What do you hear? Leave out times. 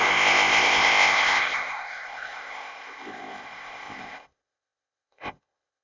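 A few light clicks and knocks.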